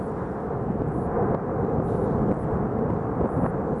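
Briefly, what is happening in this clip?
Volcanic eruption close to the vent.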